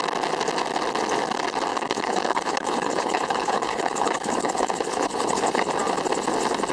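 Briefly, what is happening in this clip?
Steady in-flight noise heard from on board a gyrocopter, a dense even rush of airflow and aircraft noise that holds at one level throughout.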